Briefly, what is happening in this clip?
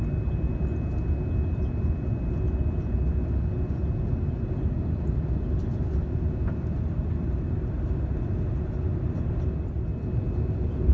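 Jet airliner cabin noise: a steady low rumble.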